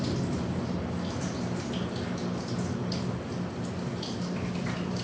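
Water running from a tap and splashing and dripping in a sink, heard as many small irregular splashes, over a steady low hum.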